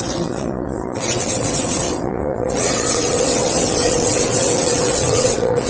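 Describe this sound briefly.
Aerosol spray can hissing in a string of short bursts.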